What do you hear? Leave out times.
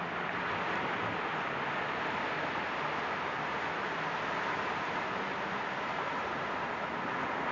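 Ocean surf breaking and washing up onto a sandy beach.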